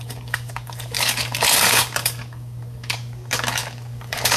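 Crinkling of a plastic package of sliced cheese being handled, in irregular bursts, the loudest a little under two seconds in. A faint steady low hum runs underneath.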